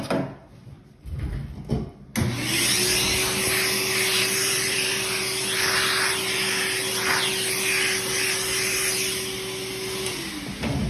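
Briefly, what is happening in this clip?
Electric pet hair clippers running and cutting through a dog's belly fur, a steady buzz with hair-cutting noise.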